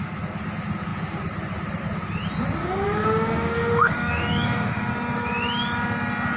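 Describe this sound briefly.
Caged songbirds chirping: many short, quick calls, dense through the first two thirds, over a steady low hum.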